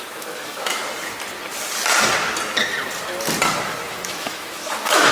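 Badminton rally: rackets hitting a shuttlecock, a light tap about a second in, then sharp hits echoing in the hall, with the loudest burst of sound about five seconds in.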